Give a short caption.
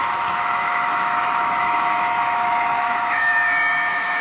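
Model train running on the layout: a steady mechanical whine of a small electric locomotive motor over the running noise of wheels on the track.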